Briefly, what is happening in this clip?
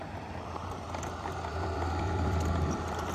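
Heavy diesel earthmoving machinery running with a steady low drone.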